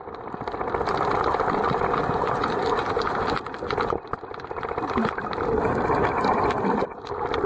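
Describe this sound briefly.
Underwater noise picked up by a submerged camera while snorkeling.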